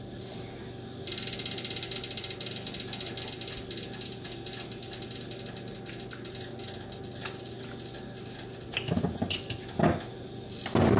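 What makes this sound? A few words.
coffee scoop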